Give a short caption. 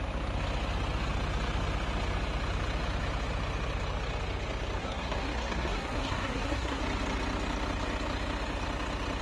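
Mercedes-Benz Atego 1530's six-cylinder diesel engine idling steadily, growing louder and fainter in slow swells.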